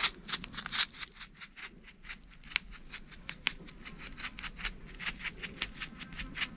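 Dry seasoning being shaken from a shaker onto raw fish: a quick, even run of dry, scratchy rattles, about five a second.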